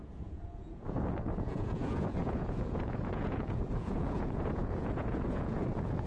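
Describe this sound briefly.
Wind rushing over the microphone at the open doorway of a moving electric suburban train, mixed with the rumble and rattle of the train and of another train passing close alongside.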